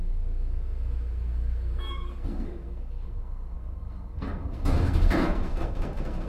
Stevenson Ranch, CA, USA - Elevator Journey into Womb-like Corridor
Olympus LS10/ Soundman OKMII - some corrective EQ with Flux Epure-II